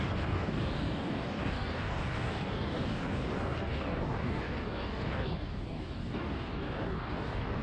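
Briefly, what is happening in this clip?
Heavy wind buffeting a helmet-mounted camera's microphone while riding a quad bike, with the quad's engine running underneath.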